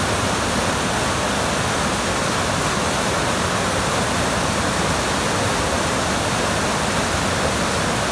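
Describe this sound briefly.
Whitewater of the South Fork Snoqualmie River rushing over boulders in a close, steady, unbroken wash of water noise. The river is running high and in flood after heavy rain has melted fresh snow.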